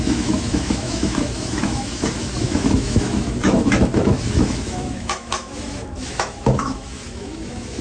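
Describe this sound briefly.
Noodles stir-frying in a wok: a steady sizzle, with a metal ladle scraping and clanking against the wok as it tosses them.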